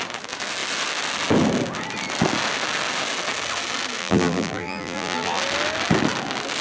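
Aerial fireworks: about five sharp shell bursts a second or two apart over a continuous dense crackle of glittering stars.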